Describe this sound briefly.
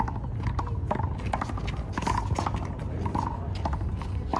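Handball rally: a string of sharp slaps and knocks, irregularly spaced, as a rubber handball is struck by hand and bounces off the wall and court, over a steady low rumble.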